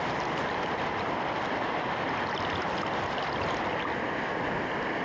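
Shallow mountain river rushing over stones: a steady, even rush of water.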